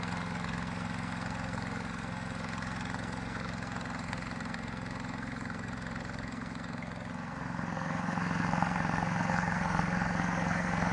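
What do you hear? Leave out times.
Yanmar two-wheel hand tractor's single-cylinder diesel engine running steadily under load while its rotary tiller churns through grass and mud.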